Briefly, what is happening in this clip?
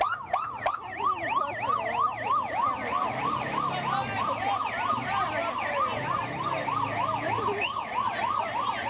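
Police sirens: a fast yelp overlapping a slow wail that falls and rises again.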